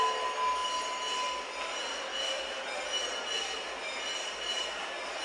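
Temple bells ringing during aarti: a strike right at the start rings out and fades over about a second and a half. A steady dense din follows, with faint high ringing tones through it.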